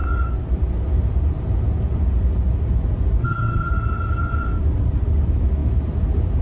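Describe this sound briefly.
Stadler FLIRT diesel multiple unit commuter train running along the track with a steady low rumble of wheels and drivetrain.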